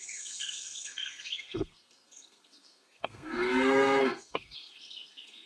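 A cow mooing once, a single call about a second long a little past the middle, with a few light clicks before and after it.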